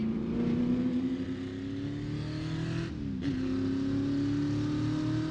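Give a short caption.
1965 Shelby GT350's 289 V8 driven hard on a race track, revving under load. Its pitch climbs, falls away sharply and climbs again, over and over.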